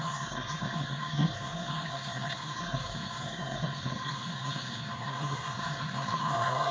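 Claas Jaguar 840 forage harvester with a Kemper 4500 header chopping green rye: a steady machine drone with a high whine over it, getting louder toward the end as it comes closer. There are a couple of low thumps about a second and a half and two and a half seconds in.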